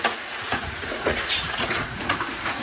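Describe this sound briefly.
Concrete pan mixer running, its paddles churning a gravel and cement mix with a continuous gritty rattle, broken by frequent clicks and knocks as buckets are handled and emptied into it.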